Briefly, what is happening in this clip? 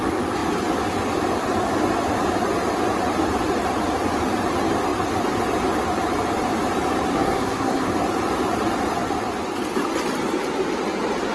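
Mountain river rushing over rocks: a steady, loud wash of whitewater.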